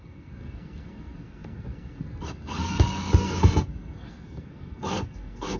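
Cordless drill-driver driving a screw up into the underside of a car's side skirt. It runs hard for about a second near the middle, with short trigger blips before and after.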